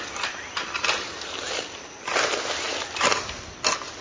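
Hands scraping and rustling in loose garden soil while pulling weeds, in several short bursts with a sharper scrape near the end.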